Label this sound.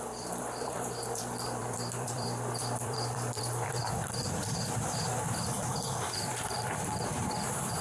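cricket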